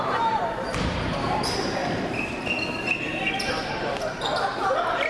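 Voices of players, coaches and spectators calling out during play in an echoing indoor box lacrosse arena, with two dull thumps, about half a second in and near the end.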